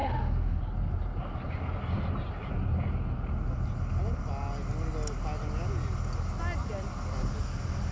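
Steady low rumble of a boat's engine running, with wind on the microphone.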